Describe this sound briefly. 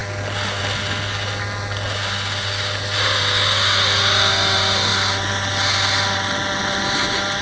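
The small motor of a radio-controlled rescue boat running with a steady whine, heard close up from a camera mounted on the boat. Its pitch steps down and up several times as the throttle changes.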